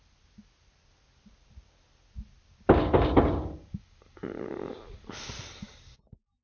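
Loud, rapid knocking, a quick run of blows on a door about two and a half seconds in, followed by a softer rustling noise.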